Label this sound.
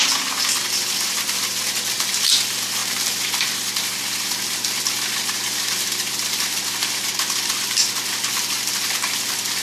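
pistol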